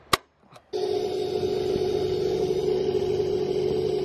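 A spring-loaded automatic center punch snaps once on the fiberglass pop-top roof. About a second in, a cordless drill with a 3/8-inch bit starts and runs at a steady pitch, drilling through the fiberglass.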